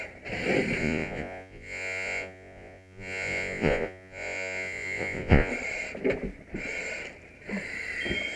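Firefighter breathing hard through an SCBA mask, the air regulator hissing with each rapid breath, with a few sharp knocks of gear in between, the loudest about five and a half seconds in.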